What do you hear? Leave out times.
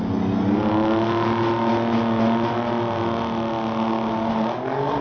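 Rough-truck pickup engine revving hard as the truck accelerates over a dirt course.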